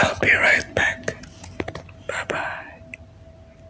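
Soft whispering and breathy sounds close to the microphone, in two short spells, with a few small sharp mouth clicks between them. A faint steady tone runs underneath.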